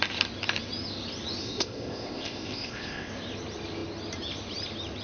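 Small birds chirping outside: a steady run of short, high chirps several times a second. A few sharp clicks and taps come in the first two seconds, over a faint steady hum.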